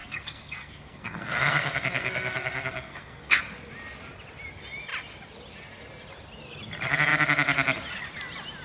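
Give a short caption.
Zwartbles sheep bleating in the pasture: a string of separate quavering bleats, about seven in all.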